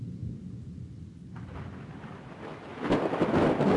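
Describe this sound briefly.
Thunderstorm: low rolling thunder.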